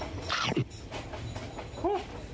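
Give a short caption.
Chickens clucking.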